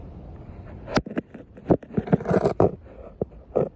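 Handling noise of a camera knocking and scraping against the rim and inside wall of an open 4-inch cast-iron drain pipe: a run of sharp knocks and scrapes starting about a second in, over a steady low rush.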